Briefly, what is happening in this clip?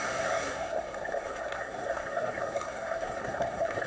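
Scuba diving heard underwater.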